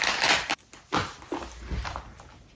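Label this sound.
floor mop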